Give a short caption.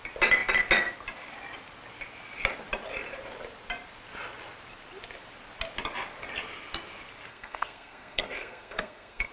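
Cutlery and dishes clinking at a meal table: irregular sharp clicks of knives and forks on plates, some with a short high ring.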